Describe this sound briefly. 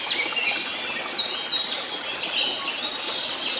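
A dense chorus of many songbirds chirping and trilling at once, thickening and thinning in waves, over a steady rush of flowing water.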